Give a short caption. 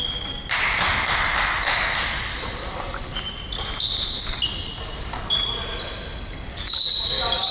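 Basketball shoes squeaking on a hardwood court in many short, high chirps, with a basketball bouncing and players' voices in a large, near-empty arena.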